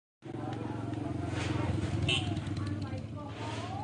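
A motor vehicle engine running with a steady low throb, starting just under half a second in, with voices talking over it.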